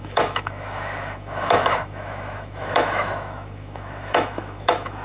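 Kitchen items being handled on a work counter: about eight sharp, irregular knocks and clicks, with soft rustling between them.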